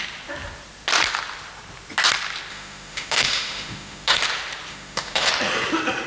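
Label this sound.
hand clapping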